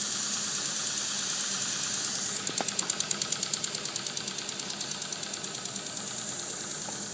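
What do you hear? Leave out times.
Small model oscillating engine running fast on compressed air: a rapid, even chuffing of exhaust over a steady hiss.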